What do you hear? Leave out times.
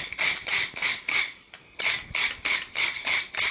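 Hand wire brush scrubbing a hot forged steel hook on an anvil face, knocking off forge scale.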